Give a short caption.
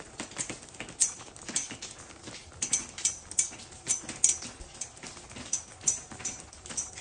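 Footsteps on wet stone paving, a run of light irregular taps and clicks.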